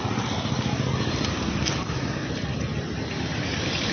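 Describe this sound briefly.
Road traffic and vehicle engine noise.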